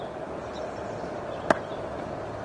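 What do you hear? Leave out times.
River water running steadily.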